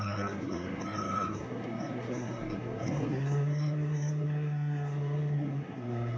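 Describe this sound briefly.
Caterpillar 140H motor grader's diesel engine running close by under load, its pitch rising and falling as it is throttled up and down.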